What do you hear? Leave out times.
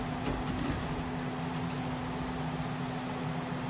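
Demolition machinery running steadily: a constant droning hum from the hydraulic demolition excavator and the water-spraying dust-suppression cannon.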